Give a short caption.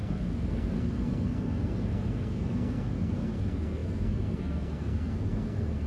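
Interior of a Transjakarta city bus driving along a road: a steady low rumble of engine and road noise, with a faint whine that rises and falls in pitch.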